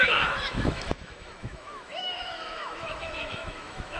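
High children's voices calling out, a sharp knock about a second in, then one long high shout that drops in pitch as it ends.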